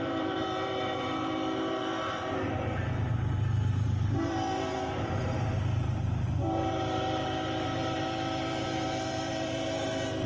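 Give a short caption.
CSX 3127, a GE ES44AH diesel locomotive, sounds its horn for the grade crossing in three blasts.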